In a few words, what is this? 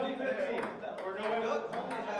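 table tennis ball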